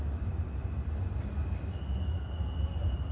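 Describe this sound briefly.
New York City subway train approaching on elevated track: a steady low rumble.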